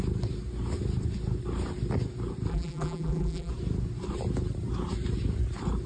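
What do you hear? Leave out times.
Domestic cat purring: a faint, steady low rumble, with a few soft clicks over it.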